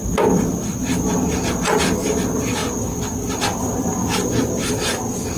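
Two sharp clicks about a second and a half apart as a hand tool is worked at the flywheel hub and stuck gib key of an International Type M engine, with light rubbing in between.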